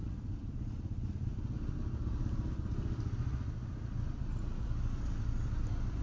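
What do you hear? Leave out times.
Honda Airblade 150 scooter's single-cylinder engine running at low speed in stop-and-go traffic, a steady low drone with road noise.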